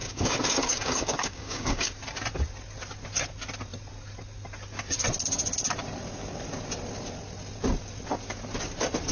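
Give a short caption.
Kitchen work at a frying pan on a gas hob: scattered knocks and clicks of utensils and pan, a few short bursts of hiss, and a steady low hum underneath.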